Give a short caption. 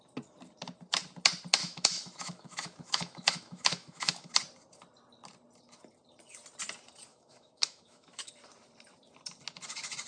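Cleaver slicing an apple on a wooden cutting board.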